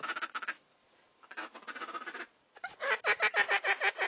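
Hand-held, mouth-blown waterfowl call worked in quick, evenly spaced notes, calling to birds to bring them in over the decoys. Two short runs, then a louder run of about seven notes a second near the end.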